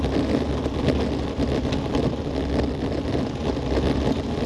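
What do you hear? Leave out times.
Road bike tyres running fast over a gravel track, heard through a bike-mounted action camera: a steady rumble with many small clicks and rattles from stones and the bike, and wind on the microphone.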